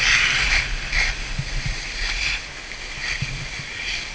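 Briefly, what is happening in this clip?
Skis scraping and swishing over packed, groomed snow, the hiss swelling and fading with each turn, over a low rumble of wind on the microphone.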